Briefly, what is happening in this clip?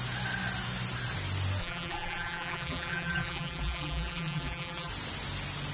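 Insects calling in a steady, high-pitched chorus, a continuous shrill drone with a fast pulsing edge.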